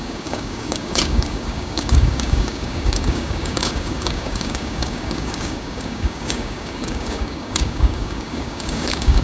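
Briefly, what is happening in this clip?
Wood fire crackling in a perforated steel drum fire pit: irregular sharp pops and snaps over a low rumble.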